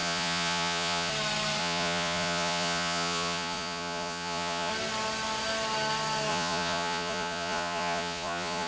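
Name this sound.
chainsaw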